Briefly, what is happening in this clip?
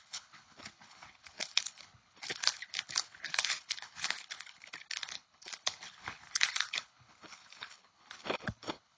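Plastic and paper packaging crinkling and tearing by hand in irregular bursts.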